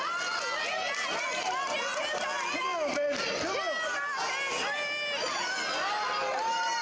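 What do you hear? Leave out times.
A crowd of spectators shouting over one another, many voices at once without a break, during a wrestling bout.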